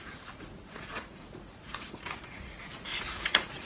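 Soft rustling of a paper page being turned in a large picture book, louder near the end.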